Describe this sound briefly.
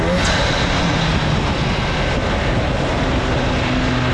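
Turbocharged 2.0 TSI four-cylinder with a Blaze ATOM intake, driven hard through an autocross course with its induction noise loud. The revs climb, hold and fall several times as the car accelerates between cones and slows for turns.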